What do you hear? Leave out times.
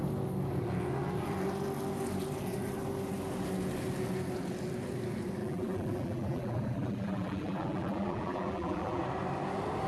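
A pack of short-track race trucks running together around an asphalt oval: many engines blending into one loud, steady sound whose pitch wavers gently.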